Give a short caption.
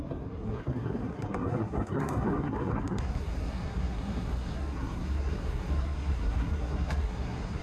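Wind buffeting the microphone outdoors, with scattered knocks and indistinct voices.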